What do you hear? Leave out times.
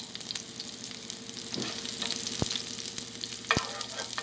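Sliced onion sizzling steadily in hot olive oil in a frying pan, with occasional sharp crackles.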